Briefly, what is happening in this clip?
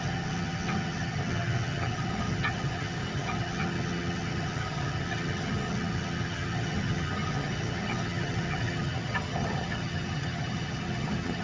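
Tow truck's engine running with a steady drone.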